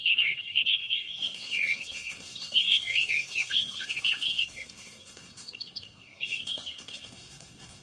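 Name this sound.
bird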